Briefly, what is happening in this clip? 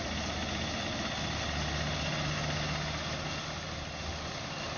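Two-wheel hand tractor's single-cylinder diesel engine running steadily while it pulls a plough through the soil, a continuous low hum with an even pulsing beat.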